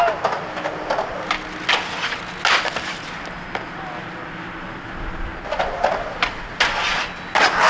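Skateboard clacks on concrete: a string of sharp board knocks, the loudest about two and a half seconds in and again near the end, with quieter wheel and board noise between them.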